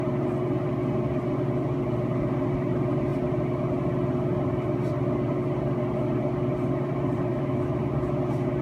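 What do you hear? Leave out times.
Steady machine hum with a few held tones, at an even level throughout: room tone from a running appliance or fan.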